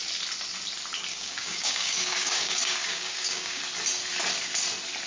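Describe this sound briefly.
Tempering frying in hot oil in a steel kadai.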